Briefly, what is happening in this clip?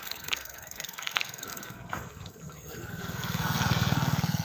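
Bicycle rolling over a rough dirt road, tyres crunching with scattered clicks and rattles from the bike.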